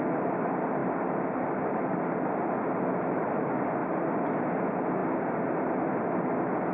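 Diesel railcar standing at a station with its engine idling, a steady rumble heard from inside the passenger cabin.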